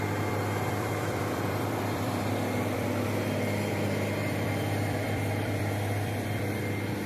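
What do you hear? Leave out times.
Heavy diesel engines running steadily: a wheeled tractor chained to a mud-stuck box truck.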